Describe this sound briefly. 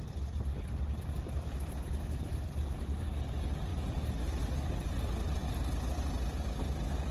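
Radial engine of a T-6 Texan–type trainer idling on the ground with its propeller turning: a steady, loud, low engine note.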